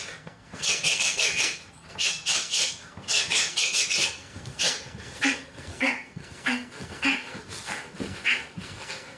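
A dog panting in quick runs of short breaths, about five a second, then slower, more spaced-out pants.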